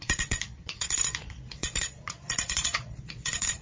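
Spinning fishing reels clinking and clattering against each other and the hard floor as they are handled, in five short bursts of sharp metallic clicks a little under a second apart.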